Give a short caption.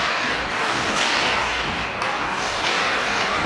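Ice hockey play: skate blades scraping and carving the ice in repeated short swooshes, with occasional sharp clicks of sticks and puck, in a large echoing rink.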